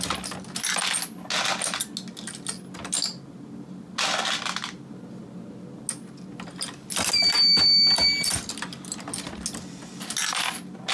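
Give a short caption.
Dillon 550 progressive reloading press being cycled: irregular metallic clicks, clacks and clinks from the press and the brass cartridges.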